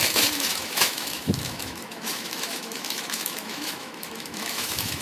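Clear plastic packaging bag crinkling and crackling as hands handle it, louder in the first second or so and quieter after that.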